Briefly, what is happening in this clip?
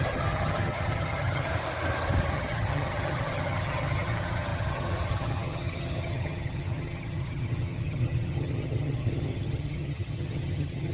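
A 1999 Oldsmobile Cutlass's 3.1-litre V6 idles with a steady low hum.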